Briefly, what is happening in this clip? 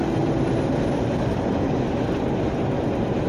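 Steady engine and road drone inside a truck's cab at highway speed.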